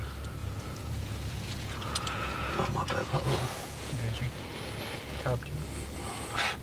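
Indistinct low talk from people in a car, over a steady low hum.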